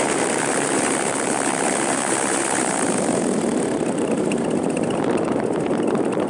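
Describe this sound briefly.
Motor paraglider's engine and propeller running steadily, with air rushing past the microphone.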